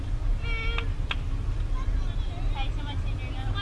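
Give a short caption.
Distant voices of players and spectators calling out across a softball field.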